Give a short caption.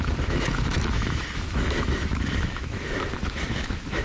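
Mountain bike being ridden down a rough, rocky trail: a steady rush of tyre and wind noise with frequent small knocks and rattles from the bike over the rocks.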